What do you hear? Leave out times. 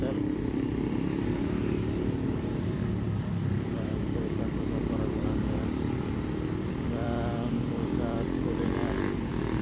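Steady city traffic noise, mostly motorcycle engines running close by in a stream of scooters and cars.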